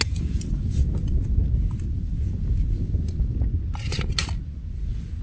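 Small sharp clicks and ticks of camping cooking gear being handled and fitted together: one about half a second in, a quick cluster around the middle, and more near the end. Under them runs a steady low rumble.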